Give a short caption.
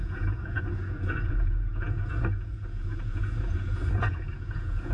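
Tractor assembly-line factory floor: a steady low machinery hum, with a few light clanks and clicks scattered through it.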